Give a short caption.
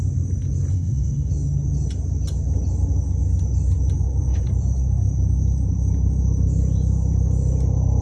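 Insects outdoors keeping up a steady, high-pitched trill. Under it is a low rumble, with scattered faint clicks of bike parts being handled.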